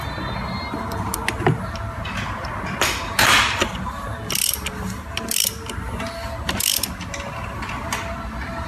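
Socket ratchet on a long extension clicking as it tightens the plastic oil filter housing cap, in four short bursts of rapid clicks between about two and a half and six and a half seconds in.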